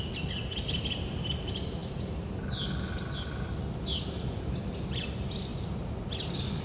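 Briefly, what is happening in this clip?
Small birds chirping and trilling again and again in short high phrases, over a steady low background rumble.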